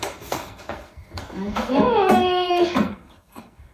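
A short wordless voice sound, sliding down and then holding one note for about a second, after a few faint handling clicks.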